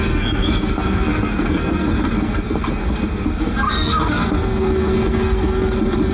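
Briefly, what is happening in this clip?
Excavator's diesel engine running steadily, heard from inside the cab, while the machine tracks over dirt with its steel tracks clattering continuously.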